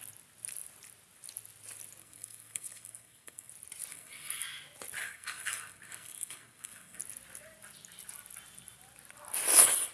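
Fingers mixing rice into a watery ridge gourd curry on a steel plate make soft wet squishing with many small clicks, louder around the middle. A loud mouthful is taken right at the end.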